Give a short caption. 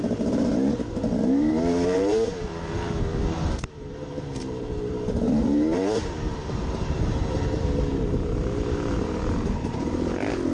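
2015 KTM 250 XC two-stroke dirt bike engine under riding load, its pitch rising and falling over and over as the throttle is worked.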